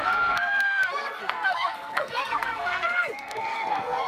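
Many overlapping voices of young players and spectators shouting and calling at once during a youth football match, with no single voice standing out.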